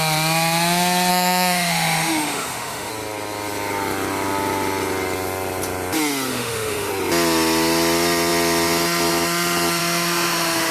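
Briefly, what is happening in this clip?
Chainsaw running at high revs while cutting through the trunk of a felled jackfruit tree; the engine note drops sharply and climbs back several times.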